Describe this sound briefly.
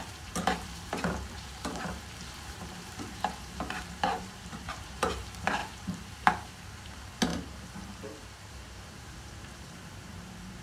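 Diced potatoes and onion sizzling in hot oil in a nonstick frying pan, with a spatula clicking and scraping against the pan in repeated bouts as they are stirred.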